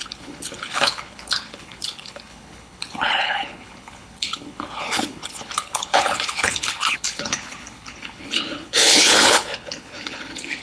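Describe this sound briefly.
Close-up eating sounds.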